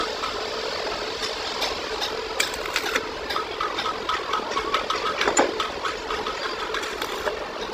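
Stick (arc) welding on a steel track-roller collar: the electrode's arc crackles and sizzles steadily, with rapid small pops.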